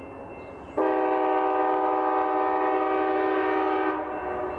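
Air horn of an approaching VIA Rail Siemens Charger passenger locomotive: one long blast of about three seconds, a chord of several steady notes, starting about a second in and cutting off about four seconds in, over the low rumble of the train.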